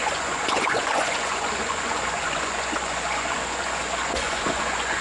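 Shallow creek flowing over rocks: a steady rush of running water. About a second in there are a few short splashes and knocks as a rock is set down on the intake pipe in the water.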